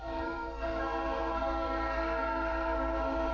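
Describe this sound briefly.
Diesel locomotive air horn, most likely on EMD GP38-2 GMTX 2342, sounding a steady chord.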